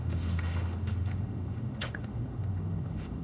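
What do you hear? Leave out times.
Paper sticker sheets rustling and scraping as they are handled over planner pages.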